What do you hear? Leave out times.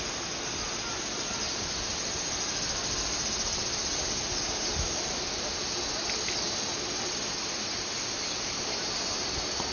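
A steady, high-pitched chorus of insects.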